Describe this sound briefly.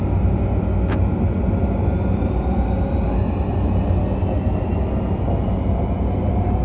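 JR East E235-0 series electric train running, heard inside the car: a steady rumble of wheels on rail under a low hum.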